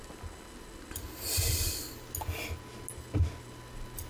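A soft breath out near the microphone about one and a half seconds in, over faint room tone, followed by a couple of light clicks.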